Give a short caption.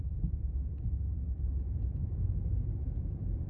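A car driving along a road: steady low rumble of engine and tyre noise.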